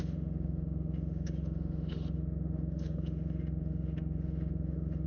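Eating at a table: a spoon clinking and scraping in a soup bowl and chewing, heard as scattered short clicks over a steady low hum.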